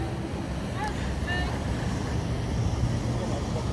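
Steady low rumble of a passing river boat's engine, with wind on the microphone and a brief faint voice about a second in.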